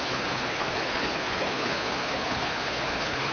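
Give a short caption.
Jeep Gladiator's engine pulling away in several short surges of throttle and growing fainter as it moves off, over a steady rush of flowing water.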